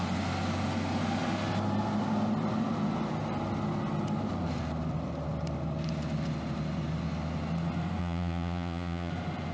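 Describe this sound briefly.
Cummins M11 10.8-litre inline-six turbo diesel of a Terex TA30 articulated haul truck running steadily at low revs as the truck moves slowly.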